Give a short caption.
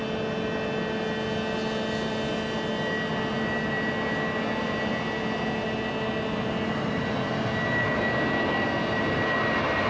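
Jet engines of an Airbus A319 airliner at takeoff power during the takeoff roll and climb-out.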